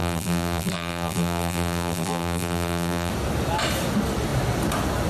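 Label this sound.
cooking utensils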